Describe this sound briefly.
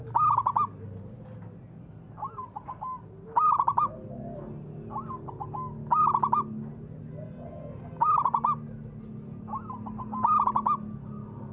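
Zebra dove (perkutut) cooing.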